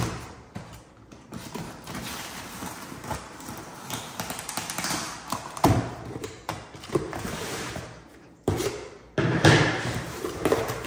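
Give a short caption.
Scissors cutting through packing tape on a cardboard shipping box, with the tape tearing and the cardboard scraping and rustling.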